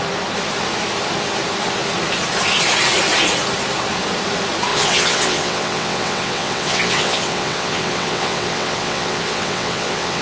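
Water splashing back into a tub as handfuls of soaked granulated stone wool grow medium are lifted and squeezed out: four bursts, about two and a half, four and a half and six and a half seconds in and a longer one near the end, over a steady background noise.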